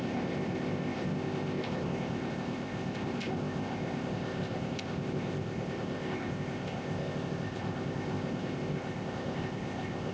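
John Deere 9600 combine running steadily while harvesting soybeans, heard from inside the cab: a continuous drone of engine and threshing machinery with several steady whining tones. A few faint ticks sound over it.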